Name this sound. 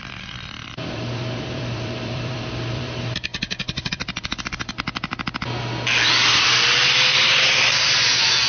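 angle grinder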